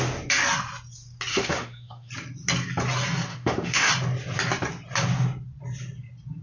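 Metal ladle stirring chicken in broth in a wok, with repeated scrapes and clinks of metal against the pan at irregular intervals. A low steady hum runs underneath.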